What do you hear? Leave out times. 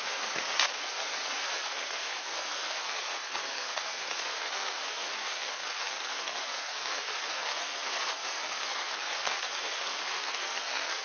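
Steady crackling hiss of rain falling on paving stones.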